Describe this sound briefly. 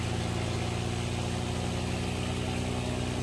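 Diesel tractor engine running steadily.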